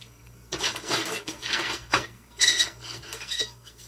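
Hard 3D-printed plastic parts clattering and scraping against each other and the board as they are shuffled into line. The scraping comes in bursts from about a second in, with a couple of sharp clicks and short clinks.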